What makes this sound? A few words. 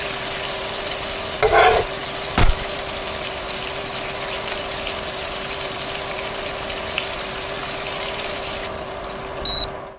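frying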